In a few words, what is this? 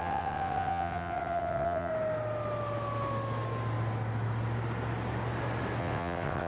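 siren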